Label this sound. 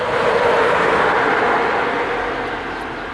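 rushing noise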